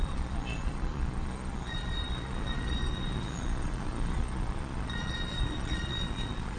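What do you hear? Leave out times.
Busy city-street traffic noise: a steady low rumble of vehicle engines and passing cars and buses, with a faint thin high whine that comes and goes several times.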